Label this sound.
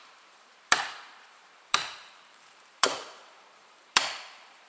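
axe on wedge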